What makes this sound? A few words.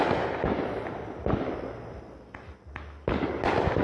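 fireworks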